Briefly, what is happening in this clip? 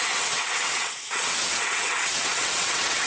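Tenya Cut50 air plasma cutter cutting through steel plate: a loud, steady rushing hiss of the air-plasma arc.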